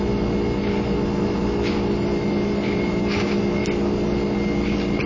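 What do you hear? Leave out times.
Steady low electrical hum made of several even tones, with a few faint short ticks over it.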